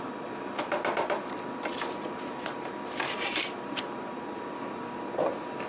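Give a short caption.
Hands unpacking a boxed model airplane.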